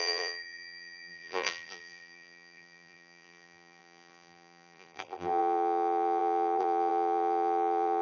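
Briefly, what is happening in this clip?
Automatic Electric Monophone desk telephone's bell ringing on a test ring cycle.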